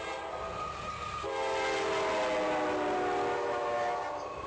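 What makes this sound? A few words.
freight train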